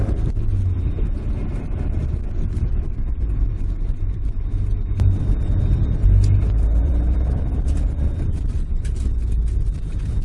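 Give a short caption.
Toyota AE86's 5-valve 4A-G four-cylinder engine heard from inside the cabin, pulling while the car drives.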